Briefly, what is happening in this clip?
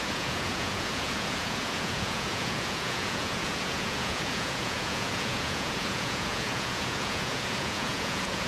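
Small waterfall tumbling over rocks and fallen logs: a steady, even rush of water.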